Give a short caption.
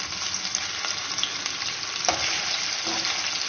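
Paneer cubes sizzling steadily in a little hot oil in a metal kadhai, lightly frying.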